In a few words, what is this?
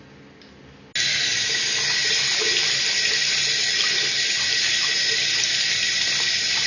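water tap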